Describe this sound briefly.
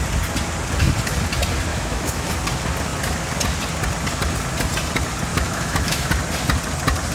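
Antique stationary gas engine running with a steady low chug.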